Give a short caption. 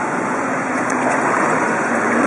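Steady rushing noise of wind buffeting a bicycle-mounted camera's microphone, mixed with the swish of the bicycle's wheels pushing through flood water, with a faint low engine hum from motor traffic in the water.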